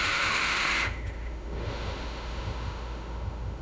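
Steady airflow hiss of a vape hit drawn through a Hellvape Dead Rabbit V2 dual-coil RTA, which stops about a second in.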